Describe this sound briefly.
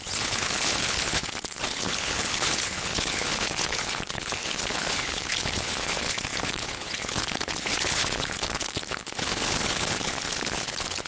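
Road noise inside a moving car, played back sped up so it turns into a crackling high hiss.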